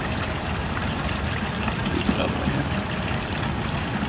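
Steady trickling of running water, with one small tap about halfway through.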